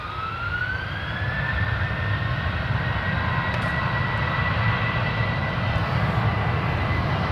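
Jet airliner engines spooling up for takeoff: a whine climbs in pitch over the first couple of seconds, then holds steady over a low rumble that grows louder.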